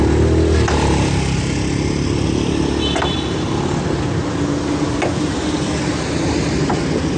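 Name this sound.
vehicle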